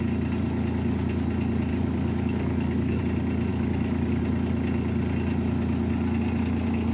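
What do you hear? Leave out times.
Rice combine harvester's engine running steadily at a constant speed.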